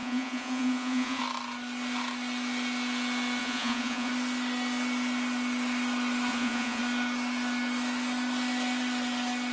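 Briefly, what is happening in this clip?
Small handheld electric sanding tool running steadily with a high motor whine and a gritty hiss as it sands the outboard's lower-unit gearcase.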